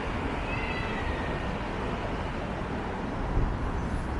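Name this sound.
traffic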